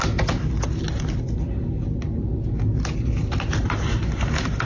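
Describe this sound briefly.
Plastic binder pockets and paper bills crinkling and rustling as cash envelopes are flipped through and bills are pulled out. It comes as a string of short clicks and crinkles.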